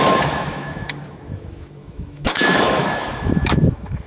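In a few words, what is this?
rifle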